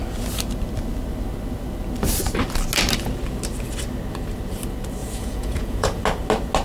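Trading cards being handled and flicked through by hand. There is one sharp click about three seconds in, then a quick run of light clicks near the end.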